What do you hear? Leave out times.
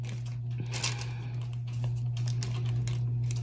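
Thin Bible pages rustling and crinkling under the fingers as they are leafed through and smoothed down, a string of faint irregular soft clicks, with a steady low hum underneath.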